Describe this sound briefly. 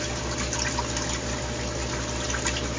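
Aquarium air pumps and filter running in a heavily aerated goldfish tank: a steady wash of bubbling, splashing water over a low hum, with scattered small pops.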